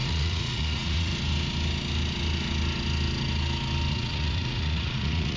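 Hand-held diamond concrete saw cutting into a concrete foundation wall, its motor running steadily under load with a continuous whine over a pulsing low rumble.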